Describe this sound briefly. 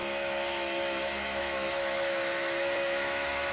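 Pickup truck engine at full throttle pulling a weight-transfer sled.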